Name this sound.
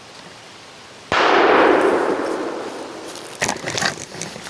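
gunshot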